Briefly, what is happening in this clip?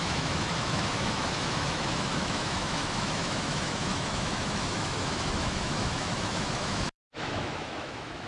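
Mountain stream rushing and splashing over rocks in small cascades, a steady wash of water noise.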